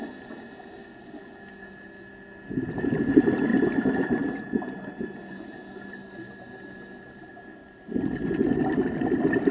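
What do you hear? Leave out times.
Scuba diver's regulator exhaust bubbles, heard underwater.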